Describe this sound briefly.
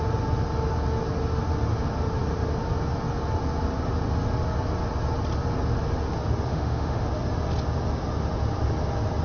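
A-10 Thunderbolt II's twin turbofan engines heard from the ground, a jet noise with a faint high whine.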